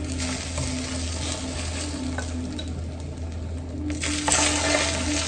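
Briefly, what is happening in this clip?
Egg and vegetable batter sizzling on the hot buttered plates of an electric waffle maker as it is spooned in, the hiss swelling and fading with each spoonful.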